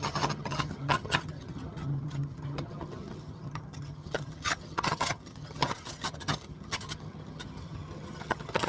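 Thin plastic roof tiles knocking and clattering against each other and the roof as they are handled and laid, a string of sharp taps and clicks.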